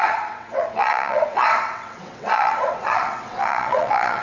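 A dog barking repeatedly, in short separate barks about two a second.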